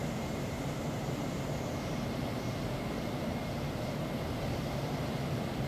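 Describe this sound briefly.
Steady drone of industrial machinery as a powered roller conveyor carries a boxed pallet of yarn cones, with a faint steady high whine running through it.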